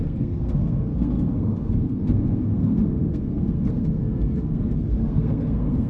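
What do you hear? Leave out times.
Dark ambient drone.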